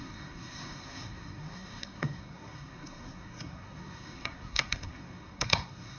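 Sharp clicks of the push-button light switches and knob on a hotel bedside control panel being worked by hand, in a few small groups, the loudest near the end.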